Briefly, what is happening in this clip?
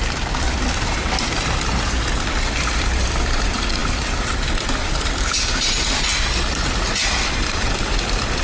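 Outdoor background noise: a steady low rumble under a light hiss.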